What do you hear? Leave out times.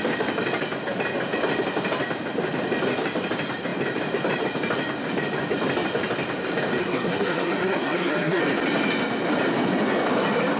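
Coal cars of a Canadian Pacific unit coal train rolling past, their steel wheels on the rails making a loud, steady rumble that goes on without a break.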